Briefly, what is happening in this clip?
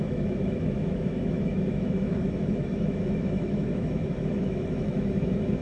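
Bench-mounted glassworking torch burning steadily, its flame running at a constant level throughout, with a few faint ticks.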